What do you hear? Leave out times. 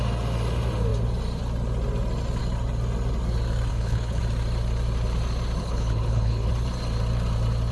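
Heavy diesel engines of a JCB 3DX backhoe loader and a loaded tipper truck running steadily under load as the backhoe's bucket pushes the truck stuck in sand.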